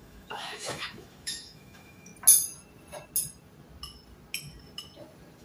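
Light clinks of a glass mug being set down on a table and of utensils against a bowl: a string of short ringing ticks, the loudest about two and a half seconds in.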